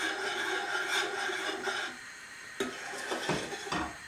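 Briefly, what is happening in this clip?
Metal spoon stirring milk in a stainless steel saucepan, scraping and clinking against the pot's bottom and sides.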